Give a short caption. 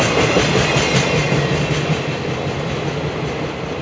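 Freight container train passing close by.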